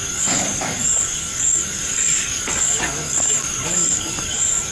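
Night-time insect chorus: a steady high chirring that pulses a little under twice a second, with a few faint clicks and rustles over it.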